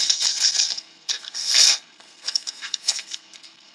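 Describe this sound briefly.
Manual typewriter keys clacking in quick runs with short pauses between, as a test line is typed on paper that turns out to smudge.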